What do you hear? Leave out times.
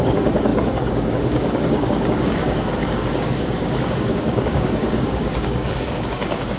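Firefighting helicopter hovering low to pick up water from a swimming pool.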